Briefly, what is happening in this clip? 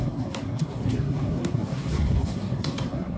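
Malaysian ringgit banknotes being leafed through and counted by hand: a steady crisp rustle with many quick snaps and flicks of the notes.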